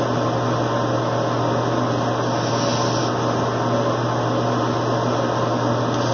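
Steady low hum and hiss of room noise. Over it come a few faint, short scrapes of a razor cutting stubble on the upper lip.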